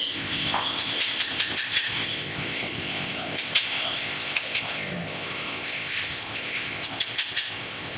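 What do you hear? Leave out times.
Dosas sizzling on a hot flat steel griddle, with a few sharp metal clinks and scrapes as the potato masala filling is spooned on and spread with a spatula.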